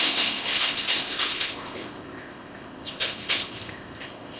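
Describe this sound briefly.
A dog's claws scrabbling and clicking on the hard x-ray table as it is held and gets to its feet.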